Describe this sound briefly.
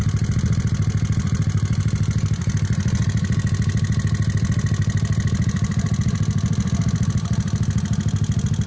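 Icebear Mad Dog scooter's single-cylinder engine, fitted with a 171cc big bore kit, running steadily at idle through an aftermarket muffler, on its first run after the big bore kit went in.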